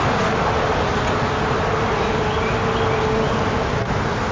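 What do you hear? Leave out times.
Honeybee colony humming steadily in an open hive, worker bees buzzing over the frame tops.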